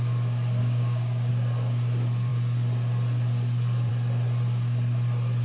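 Beverly Hills Fan Co. Trout ceiling fan running, its motor giving off a steady low hum.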